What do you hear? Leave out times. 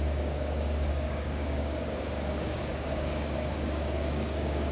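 Scania R480 tractor unit's six-cylinder diesel engine idling steadily.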